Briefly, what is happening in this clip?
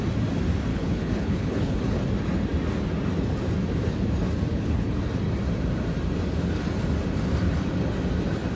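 Freight train boxcars rolling past, steel wheels clicking and rumbling over the rail, heard from inside a car, with a steady low hum underneath.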